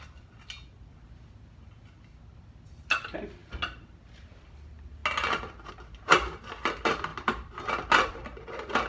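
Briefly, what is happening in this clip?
Stovetop pressure cooker's metal lid being fitted and locked onto the pot.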